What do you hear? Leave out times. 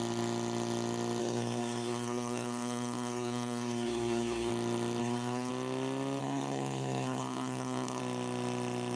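Engine of a portable fire pump running at high revs.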